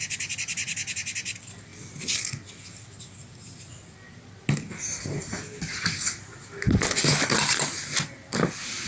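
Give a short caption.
Blending stump rubbed quickly back and forth over a charcoal drawing on paper.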